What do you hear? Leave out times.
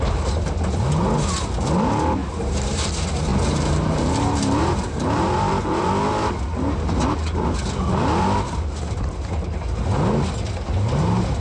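Formula Offroad race car's engine heard from inside the cockpit, revving up and down over and over while the car climbs and works over steep loose gravel and rock. A high whine comes and goes, and frequent knocks and rattles sound through the chassis.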